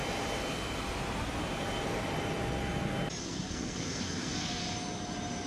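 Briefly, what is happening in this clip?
Twin-engine jet's turbofan engines running, a steady rush with high whining tones that slowly glide up and down in pitch.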